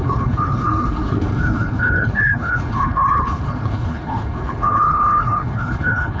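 A man whistling a wandering tune, one clear note at a time stepping up and down, some short and some held, over a steady low rumble.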